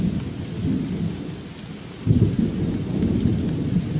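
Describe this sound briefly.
Thunderstorm: steady rain with rumbling thunder.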